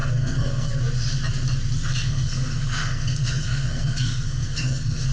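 Short clicks, taps and scrapes of a chef's metal knife and spatula on a steel teppanyaki griddle, over a steady low hum.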